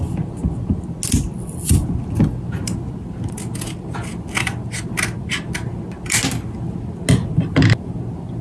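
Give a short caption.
Steady low rumble of a car's cabin while driving, with small clicks.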